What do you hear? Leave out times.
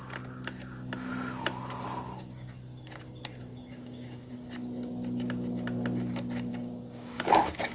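Small metal parts, screws and hand tools clinking and tapping while the carburetor side of a Husqvarna 142 chainsaw is put back together.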